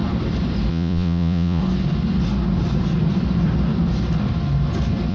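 Vario LF2 plus low-floor tram running along the street, heard from inside the car: a steady rumble of wheels on rails and running gear.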